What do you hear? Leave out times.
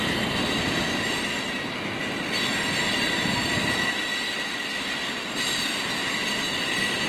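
Crude oil tank cars of a freight unit train rolling past, with wheels rumbling on the rails and a steady high-pitched squeal from the wheels on the curving track.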